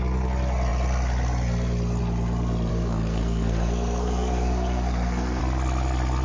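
BMW 640i's 3.0-litre turbocharged inline-six idling steadily after being started, with only slight wavers in pitch.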